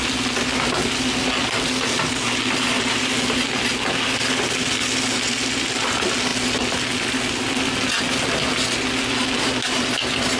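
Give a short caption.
Chow mein noodles, vegetables and chicken sizzling in a large metal pot on the stove as they are stirred and tossed with metal tongs. Scattered clicks of the tongs against the pot sound over a steady low hum.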